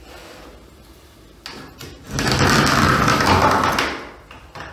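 A pencil scratching along the edge of a level across a textured drywall ceiling. A faint scratch comes first, then a louder, grainy rasp lasting nearly two seconds in the middle.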